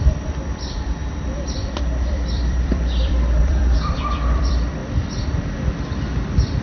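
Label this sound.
bird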